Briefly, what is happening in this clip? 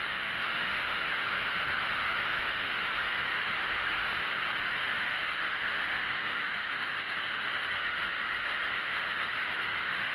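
Steady, loud whirring hiss of a small drone's motors and propellers, heard through its onboard camera's microphone.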